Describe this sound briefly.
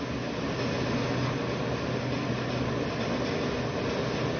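Automatic disposable dental-mask making machine running steadily: a continuous mechanical clatter and hum, with a faint high whine.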